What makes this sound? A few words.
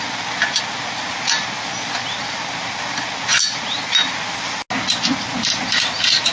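hex key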